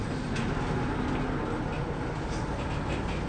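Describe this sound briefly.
Cabin sound of a LAZ-695T on the move.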